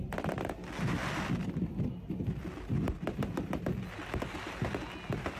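Fireworks bursting overhead, a rapid, irregular string of sharp pops and crackles with a brief hiss about a second in.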